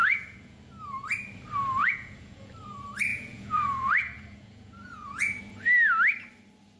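Rose-ringed parakeet whistling: about seven short whistles, each sweeping quickly upward in pitch, the last one wavering down before it rises.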